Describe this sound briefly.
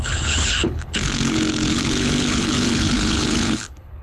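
Milwaukee M18 impact driver tightening the set screw of a Polaris insulated connector lug.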